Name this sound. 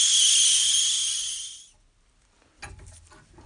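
gas torch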